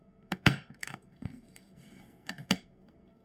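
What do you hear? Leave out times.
A utility knife scraping through packing tape along a cardboard box's seam, and the cardboard being pressed and handled.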